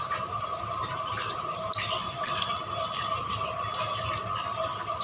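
Beads and a beading needle being handled, giving faint small clicks and clinks, with one sharp click a little over one and a half seconds in. A faint steady hum runs underneath.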